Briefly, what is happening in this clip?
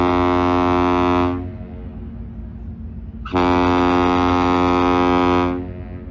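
Great Lakes freighter Rt. Hon. Paul J. Martin's horn sounding a salute.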